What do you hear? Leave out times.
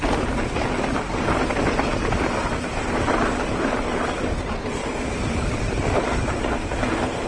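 Mountain bike ridden fast down a dirt trail: steady wind rush over the camera microphone with the rumble of tyres on the ground, and a few short knocks as the bike clatters over bumps.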